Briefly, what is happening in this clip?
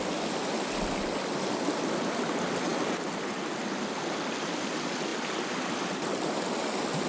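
Shallow mountain trout stream rushing over rocks in a riffle right at the microphone: a steady, loud wash of water.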